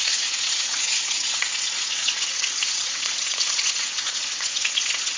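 Flour-dusted rainbow trout and char frying in hot fat in a grill pan: a steady sizzling hiss with small crackles and pops.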